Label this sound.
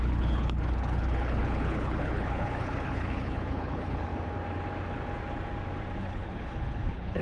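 truck engine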